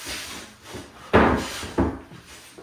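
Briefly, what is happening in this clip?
A large wooden baseboard sheet being laid onto a timber benchwork frame and shifted into place.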